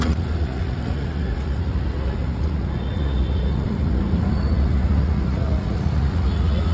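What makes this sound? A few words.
street traffic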